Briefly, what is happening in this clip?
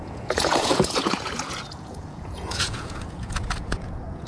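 Hooked largemouth bass thrashing at the surface beside the boat.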